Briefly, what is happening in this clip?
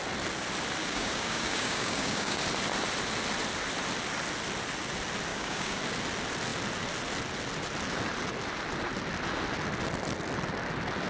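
Airflow rushing over the onboard camera microphone of an RC flying wing in flight.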